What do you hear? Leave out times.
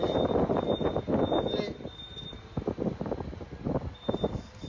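Muffled, overlapping talk and wind rumbling on the phone's microphone, with road traffic going by on the highway.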